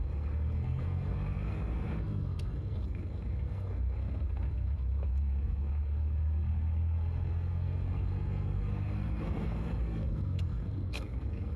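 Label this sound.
car engine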